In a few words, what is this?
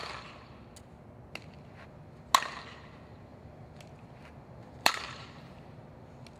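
bat hitting ball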